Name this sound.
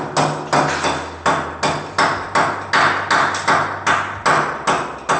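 hammer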